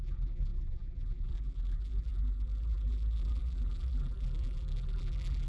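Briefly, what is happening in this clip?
Mosquito turbine helicopter running.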